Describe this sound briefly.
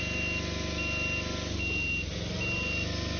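Heavy truck engine hauling a multi-axle low-loader trailer.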